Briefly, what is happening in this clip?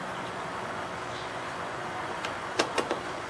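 Plastic push-pin retainers being pressed back into a car's trunk trim panel: a handful of scattered sharp clicks over a steady faint hiss.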